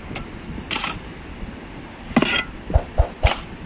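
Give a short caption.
Shovel digging into stony dirt and tipping it into a steel wheelbarrow: scattered scrapes and knocks.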